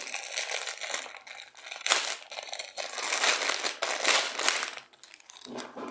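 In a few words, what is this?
plastic bag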